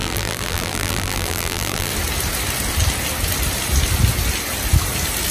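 Steady rain falling, an even hiss, with a few short low bumps in the second half.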